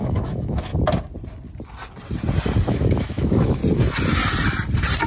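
Cardboard box and styrofoam packing inserts being handled and shifted, with irregular scraping and rubbing. There is a brighter stretch of rubbing about three and a half to four and a half seconds in.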